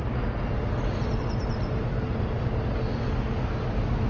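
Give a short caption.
The ro-ro passenger ferry Pride of Rotterdam's engines running as the ship arrives: a steady low drone with a hum in it.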